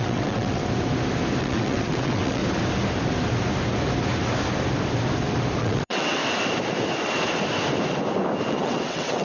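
Wind buffeting the microphone over the wash of the sea, a steady rushing noise with a low steady hum beneath it. About six seconds in the sound cuts abruptly; the low hum is gone and a faint high steady whine sits under the wind and sea.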